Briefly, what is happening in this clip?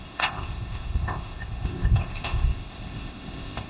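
Scattered sharp metal clicks and knocks as the hitch hardware of a grain cart is worked while it is hooked up to a tractor.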